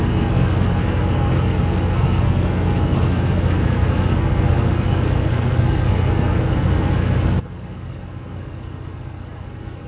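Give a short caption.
Freight train cars, refrigerated boxcars, rolling past at close range with a steady low rumble of wheels on the rails.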